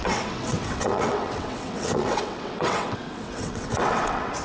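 Chef's knife cutting limes on a wooden cutting board: five sharp knocks of the blade striking the board, about one a second.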